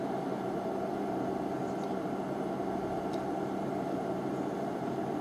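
A steady low hum with a few faint clicks: one about halfway through and two close together near the end.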